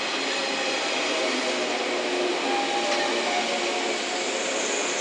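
Seven-car JR West 115 series electric train moving slowly beside a platform: a steady running hum with faint tones that come and go.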